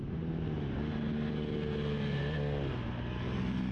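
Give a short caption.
Honda CRF150R's single-cylinder four-stroke engine revving hard through the gears: its pitch climbs, drops back at each upshift and climbs again.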